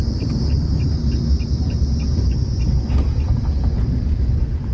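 Tata Nexon SUV driving on a paved mountain road, heard from inside the cabin: a steady low rumble of engine and tyre noise with a steady high hiss above it. Faint light ticks about four times a second sound in the first few seconds.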